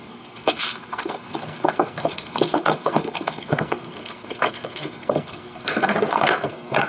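Hamster scurrying about a cardboard box, its claws scratching and clicking on cardboard and plastic play panels: a run of irregular quick clicks and rustles.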